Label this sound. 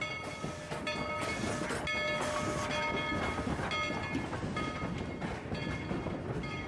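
steam whistle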